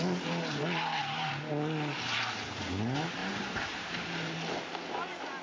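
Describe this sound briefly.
Race car engine revving hard.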